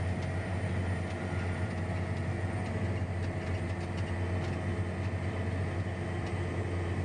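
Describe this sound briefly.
John Deere 9120 tractor's diesel engine running steadily under load while pulling a tillage implement. It is a constant low drone with a steady whine above it.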